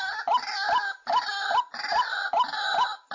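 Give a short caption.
White-breasted waterhen calling.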